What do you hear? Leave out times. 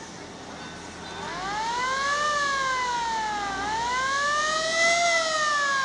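Siren of a vintage fire engine wailing.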